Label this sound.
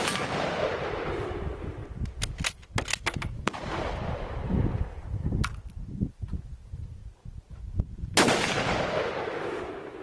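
rifle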